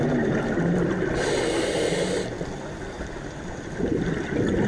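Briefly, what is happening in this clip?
Scuba diver breathing through a demand regulator underwater.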